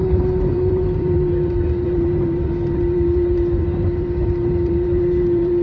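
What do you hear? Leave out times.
Airbus A320 cabin noise during the landing rollout: a steady low rumble of wheels and airflow.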